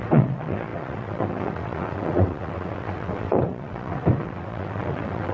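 A handful of short thumps and knocks as a limp body is carried and laid onto a table, the loudest about three and a half seconds in, over the steady hiss and low hum of an old optical film soundtrack.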